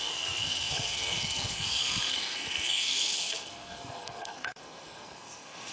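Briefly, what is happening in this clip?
Sky Rider 22 RC helicopter in flight: a high rotor whine that wavers in pitch as it flies.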